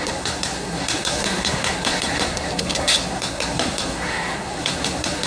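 Lemon being rasped across a handheld citrus zester: a run of faint, irregular scratchy strokes, several a second.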